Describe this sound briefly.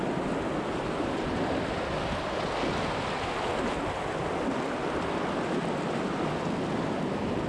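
Steady rushing of river rapids around an inflatable pontoon boat, with wind buffeting the microphone.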